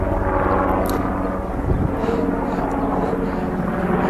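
1933 Harley-Davidson RL's 45-cubic-inch flathead V-twin idling steadily, with a soft thump about two seconds in.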